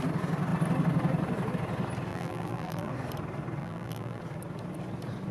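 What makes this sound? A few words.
bus engine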